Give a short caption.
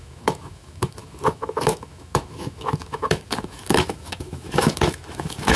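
Tape being peeled and torn off a cardboard box, with scattered crackles.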